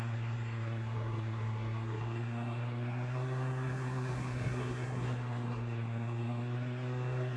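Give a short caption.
Yamaha Venture snowmobile engine running steadily while riding.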